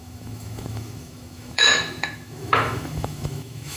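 A single sharp glass clink with a brief ring about two seconds in, followed by two lighter knocks: a small glass bowl knocking against glass.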